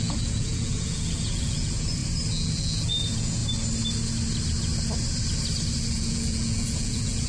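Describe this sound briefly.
Free-range chickens clucking softly now and then, with faint high chirps of small birds over a steady low rumble.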